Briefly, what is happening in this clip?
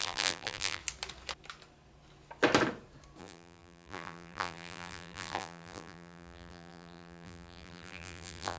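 Kitchen knife cutting a Korean radish on a wooden cutting board.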